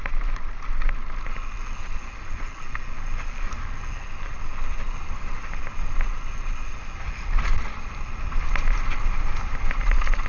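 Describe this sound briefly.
Rocky Mountain Altitude mountain bike riding fast down a dirt singletrack: wind buffeting the microphone over the steady rumble of the tyres, with frequent sharp knocks and rattles from the bike as it hits bumps.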